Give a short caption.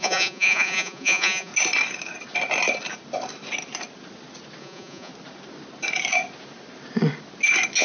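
A spoon scraping and clinking against the inside of a glazed ceramic salt pot while coarse salt is scooped out, with light taps as the salt is dropped into a plastic tub.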